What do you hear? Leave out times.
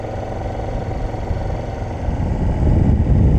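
Motorcycle engine running at low road speed through town.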